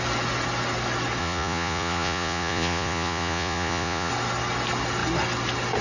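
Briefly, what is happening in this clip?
A steady low mechanical hum under a constant hiss, with a few faint, brief clicks.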